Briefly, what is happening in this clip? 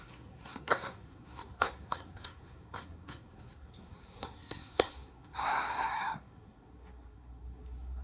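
A tarot deck being shuffled by hand: soft, irregular card clicks and slaps.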